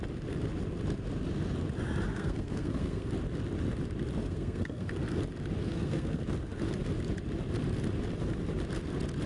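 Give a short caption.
Steady wind rush and engine drone of a BMW RT touring motorcycle cruising at an even speed, heard from the rider's position.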